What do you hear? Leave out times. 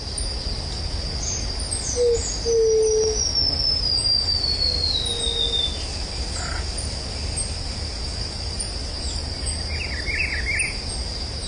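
Forest bird and insect chorus.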